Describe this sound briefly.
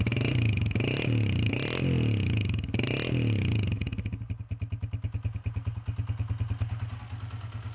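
Honda CG125's single-cylinder four-stroke engine, just rebuilt with a new piston and rings, running.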